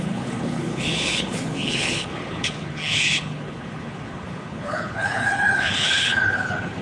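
A rooster crowing, one long call of nearly two seconds starting about four and a half seconds in, with a few short hissing rushes of noise before and during it.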